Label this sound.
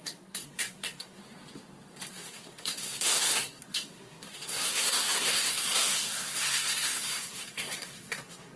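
packaging rustling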